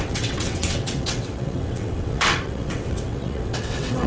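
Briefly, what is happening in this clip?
A few short clicks and knocks from handling at a kitchen stove and frying pan.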